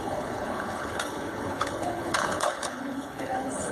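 A few sharp plastic clicks from a micropipette being handled and set down on a hard bench: one click just over a second in, then two close together a little past the middle, over a low steady hiss.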